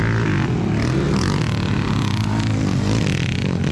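Dirt-bike engines racing on a motocross track, their pitch rising and falling as the riders open and close the throttle.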